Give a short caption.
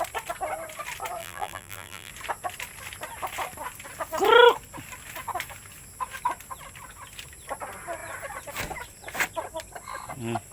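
Native chickens clucking.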